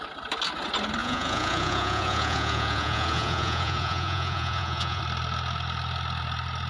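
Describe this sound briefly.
Tractor diesel engine running under load as it pulls a tine cultivator and levelling plank through tilled soil.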